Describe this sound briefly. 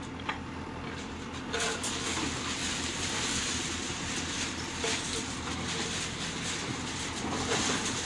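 JCB 3DX backhoe loader's diesel engine running steadily.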